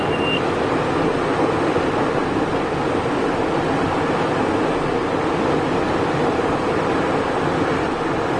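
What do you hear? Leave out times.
Steady cockpit noise of a Cessna Citation Encore business jet in flight on approach, a constant rush of airflow and engine drone.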